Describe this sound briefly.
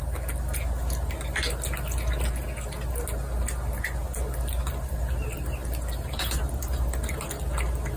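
A cat chewing and licking wet food from a plate, heard as irregular small wet clicks and smacks, over a steady low background rumble.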